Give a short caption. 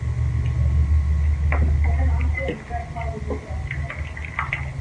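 Wooden spoon stirring soup in a metal pot.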